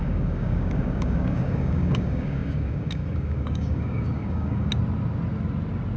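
Steady low rumble of an engine running in the background, with scattered light metallic clicks and taps as the vacuum pump's rear cover is pressed onto its housing by hand.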